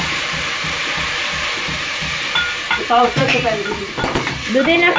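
Water poured into a hot pot on a wood-fired clay stove, hissing and sizzling steadily for about three seconds before dying down.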